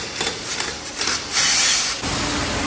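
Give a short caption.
Pneumatic impact wrench working a car's wheel nuts in several short bursts of hissing air.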